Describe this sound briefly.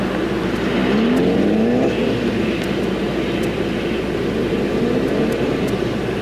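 A work-vehicle engine running steadily and revving up several times, each rev rising in pitch.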